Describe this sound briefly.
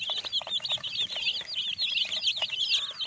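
A crowd of baby chicks peeping nonstop, many high, short cheeps overlapping at once.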